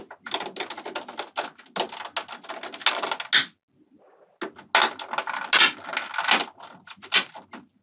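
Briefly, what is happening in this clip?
Small magnetic balls clicking sharply as they snap onto a model built of magnetic balls, in quick runs of clicks.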